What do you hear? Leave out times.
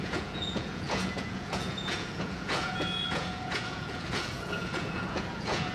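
Bogie oil tank wagons of a freight train rolling slowly past, their wheels clicking steadily over the rail joints, with short, scattered high wheel squeals.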